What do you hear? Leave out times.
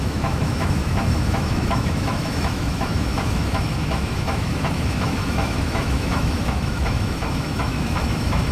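Union Pacific 844, a 4-8-4 Northern steam locomotive, running at speed.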